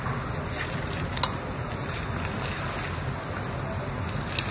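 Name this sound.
background noise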